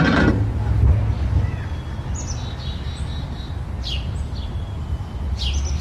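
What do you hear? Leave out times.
Fresh ears of sweetcorn being husked by hand.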